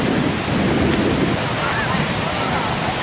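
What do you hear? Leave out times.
Sea surf washing onto a sandy beach, a steady hiss with wind buffeting the microphone.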